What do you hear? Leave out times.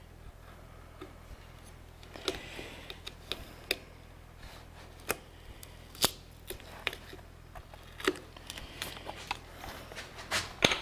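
Hand-tool work on a wooden drawer.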